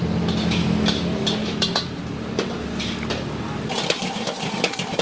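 Metal spatula clanking and scraping against a steel wok as fried rice is stir-fried over a gas burner, in irregular sharp strikes a few times a second. A steady low engine-like hum runs under the first four seconds and then fades.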